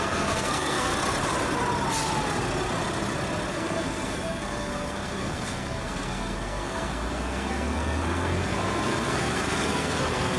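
Heavy articulated concrete mixer truck's diesel engine running steadily, its low engine note growing louder and rising slightly for a few seconds past the middle.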